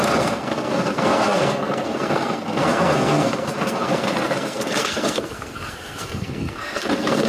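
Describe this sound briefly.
Lawnmowers being wheeled over paving slabs and grass, the wheels and decks rattling and rumbling.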